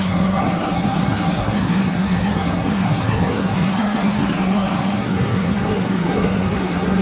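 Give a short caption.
Woodmaster 5-axis CNC machining centre running.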